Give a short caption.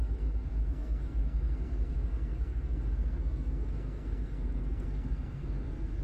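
Steady low rumble of a car's engine and road noise heard from inside the cabin while crawling in a toll-road traffic jam.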